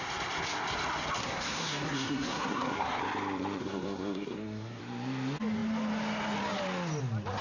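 Mitsubishi Lancer Evolution rally car's turbocharged four-cylinder engine growing louder as it comes in, then pulling hard through a corner. The revs climb, break sharply about five and a half seconds in, and the note falls away near the end as the car goes past.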